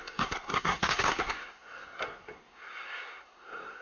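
Quick metallic clicks and knocks of a disc brake caliper being handled and fitted against a steel brake disc, bunched in the first second and a half. Then a few softer, evenly spaced rubbing sounds.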